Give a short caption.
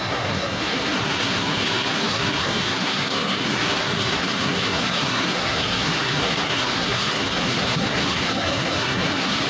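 OO-scale model trains running on the layout track.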